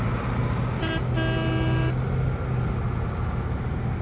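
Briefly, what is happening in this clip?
Classic diesel trucks pulling out and driving past, their engines running steadily under load.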